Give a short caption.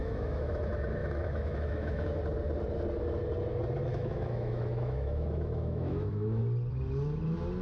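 Car engine running loud and steady at low revs.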